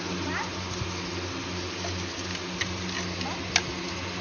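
Steady low hum, with a few sharp clicks of a metal slotted spoon against the biryani pot. The loudest click comes near the end.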